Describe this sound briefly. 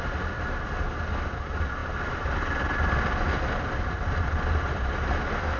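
Wind rumbling steadily on the action camera's microphone as a 1999 BMW F650 motorcycle rides along, with its single-cylinder engine running underneath at a steady speed.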